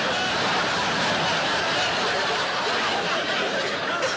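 Large studio audience laughing, one long unbroken laugh at an even level.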